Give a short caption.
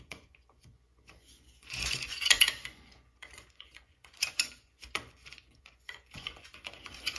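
Plastic clicks, knocks and scraping from a 1981 Standard Electric TLF 300 telephone's base and circuit board being handled and worked loose with a screwdriver. The clicks come irregularly.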